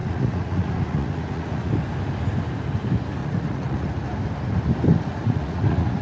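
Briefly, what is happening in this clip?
Diesel engines of heavy earthmoving machines, excavators and dump trucks, running steadily as a low rumble.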